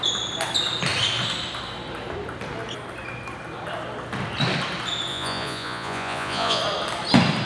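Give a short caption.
Celluloid table tennis balls clicking off paddles and the table in quick rallies, with short high shoe squeaks on the wooden hall floor and voices chattering, all echoing in a large gym hall.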